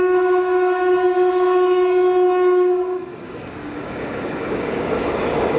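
Indian Railways WAP-4 electric locomotive sounding its horn: one steady note held for about three seconds. The horn stops and the running noise of the locomotive and its coaches passing close by follows, growing louder.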